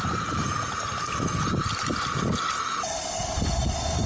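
Wind buffeting the microphone in irregular low gusts, over a steady thin tone that drops to a lower pitch a little past two and a half seconds in.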